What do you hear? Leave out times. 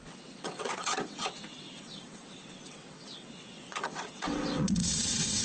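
A few light metal clicks and taps.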